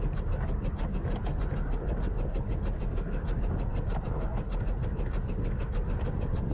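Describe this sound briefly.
15-inch-gauge steam locomotive River Mite running along the line at a steady pace.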